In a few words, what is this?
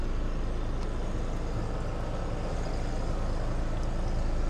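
air conditioner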